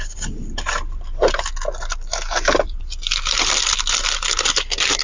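Paper receipt rustling and crinkling as it is handled, with scattered small clicks, getting busier and louder about three seconds in.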